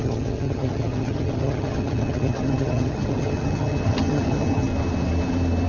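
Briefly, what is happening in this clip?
Sherp all-terrain vehicle's diesel engine running steadily under way, a low even drone.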